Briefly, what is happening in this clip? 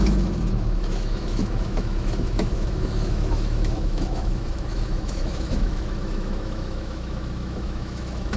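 Off-road 4x4's engine running at low speed as it crawls over a rocky track, the note rising and falling with the throttle, with occasional knocks and clatters.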